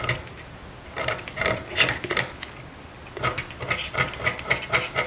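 Stylus scraping the black coating off a scratch-art engraving board in quick short strokes. There are two runs of scratching, one starting about half a second in and the other from about three seconds in.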